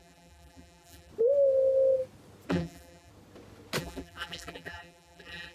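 A woman's short hummed "mmm", held on one pitch for under a second, then a single sharp knock about a second later, followed by faint whispering and small clicks.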